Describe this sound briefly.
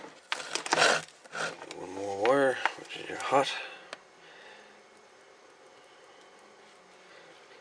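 Soldering iron tinning stripped wire ends.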